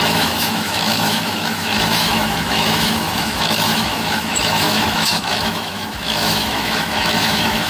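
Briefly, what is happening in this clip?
Concrete mixer running with a steady hum.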